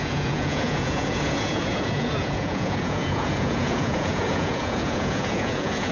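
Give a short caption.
Amtrak Southwest Chief's Superliner passenger cars rolling past close by: a steady, loud noise of wheels on the rails.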